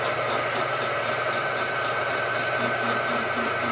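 Vertical milling machine running a 3-inch slitting saw as it climb-mills a slot into the head of a small 1018 steel screw: a steady whir with a high steady tone over a low hum.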